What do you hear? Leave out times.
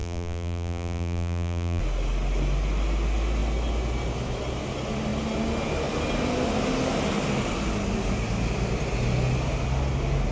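Hong Kong double-decker tram running on its street rails.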